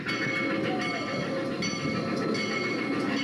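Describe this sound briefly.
Toy train running along its track, with a steady rhythmic clatter of wheels over the rail joints.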